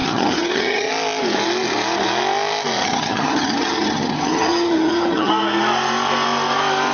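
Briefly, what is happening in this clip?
Mega truck engine revving hard and unevenly, its pitch swinging up and down again and again.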